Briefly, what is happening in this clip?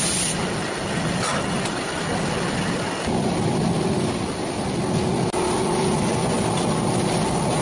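Stone-slab factory machinery running steadily.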